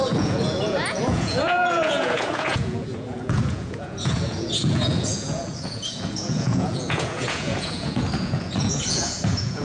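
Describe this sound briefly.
Basketball game in play: a ball bouncing on the court floor as it is dribbled and passed, amid shouts from players and spectators in a large sports hall.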